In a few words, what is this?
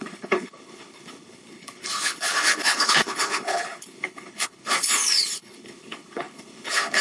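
electric drill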